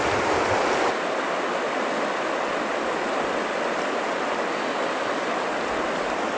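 Shallow mountain river water running over gravel and cobbles: a steady, even wash of flowing water.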